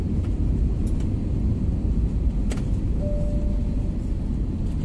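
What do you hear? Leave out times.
Airliner cabin noise during the landing roll: a steady low rumble of the jet engines and the wheels on the runway.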